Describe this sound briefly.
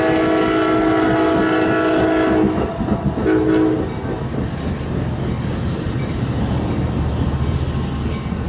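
Amtrak San Joaquins passenger train rolling past with a clickety-clack of bilevel cars over the rail joints.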